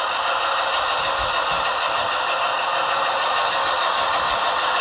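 HO-scale model locomotive running on an old Proto chassis: a steady, even whir from its small electric motor, gears and wheels on the rails, with a fast fine pulsing.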